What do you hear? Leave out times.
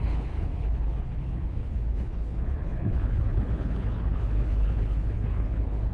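Steady low rumble of a ferry's engine with wind buffeting the microphone.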